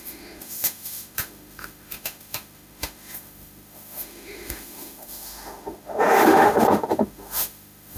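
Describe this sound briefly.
Trading cards and packs being handled.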